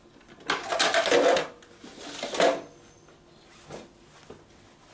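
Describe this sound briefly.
Plastic casing of an AquaSure water purifier being worked on by hand: scattered clicks, knocks and rattles as it is unscrewed and opened.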